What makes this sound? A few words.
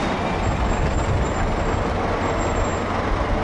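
traffic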